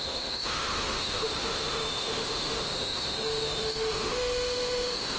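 Loud, harsh, steady hissing noise with two wavering whistle-like tones, one high and one low, held throughout.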